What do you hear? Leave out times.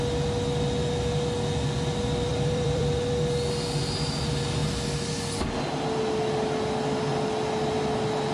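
Vacuum cleaner running steadily with a motor whine.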